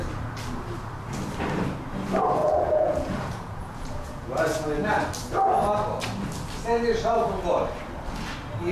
Višnjan, Croatia - walk at the top of the village